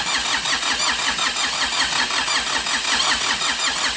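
Mitsubishi 4DR5 four-cylinder diesel engine cranked on its starter motor: the starter whines under a steady rhythm of about five compression pulses a second, and the engine does not catch. This is a hard-starting engine whose fuel filter was found dirty and never replaced.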